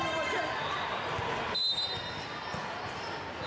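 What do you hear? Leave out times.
Indoor volleyball play in a large echoing hall.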